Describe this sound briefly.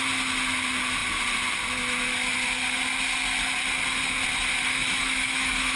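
Motorcycle engine running hard at speed under heavy wind rush on the microphone. The engine note holds fairly steady, dipping briefly a few times.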